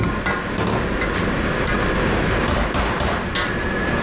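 Irregular sharp knocks and clanks of cooking utensils against cookware while seasoning, about nine in four seconds, over a steady kitchen background rush.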